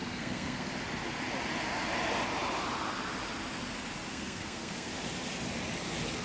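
Scania OmniCity bus's diesel engine running as the bus draws closer and pulls in to the stop, over steady road traffic noise that swells around two to three seconds in.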